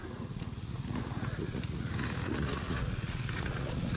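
Dirt bike engine running steadily at low revs on a rocky downhill trail, with a few brief knocks from the bike over the rocks.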